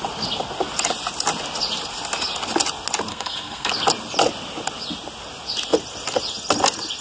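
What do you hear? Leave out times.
Loose saw chain clinking and rattling as gloved hands work it around the chainsaw bar and drive sprocket, with many irregular small metal clicks and taps.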